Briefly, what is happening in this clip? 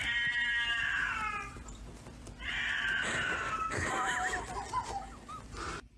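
A cat yowling: two long, drawn-out meows that sag in pitch.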